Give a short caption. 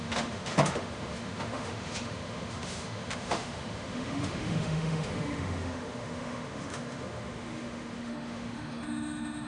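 New Way rear-loader garbage truck running at idle with a steady hum, over repeated knocks and clatter of plastic wheeled trash carts being rolled up and banged at the rear hopper as they are emptied.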